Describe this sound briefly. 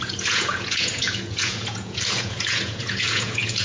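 Kitchen faucet running into a stainless steel bowl in the sink, the spray rinsing spinach leaves, with a few knocks along the way.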